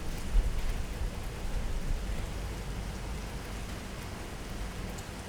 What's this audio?
Soundscapes > Urban
Typhoon Ragasa No.10 in Hong Kong
Recorded under Hong Kong Tropical cyclone warning signal No.10 at 24th Sep, 2025.